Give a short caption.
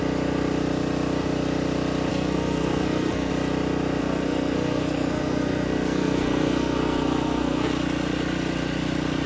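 Honda UM2460 walk-behind grass cutter's engine running steadily.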